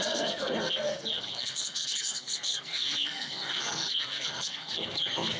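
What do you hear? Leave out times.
Many small birds chirping and twittering continuously in a busy, high-pitched chatter, with lower squeaky calls and rustles now and then.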